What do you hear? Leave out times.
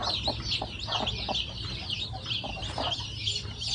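Newly hatched chicks peeping continuously, many rapid high-pitched cheeps overlapping.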